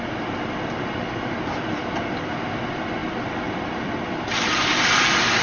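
Whole fennel and nigella seeds sizzling steadily in hot oil in a nonstick frying pan; about four and a half seconds in, tomato puree is poured into the hot oil and a much louder hissing sizzle starts.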